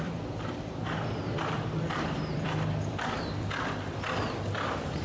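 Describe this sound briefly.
A horse's hoofbeats as it lopes on soft arena dirt.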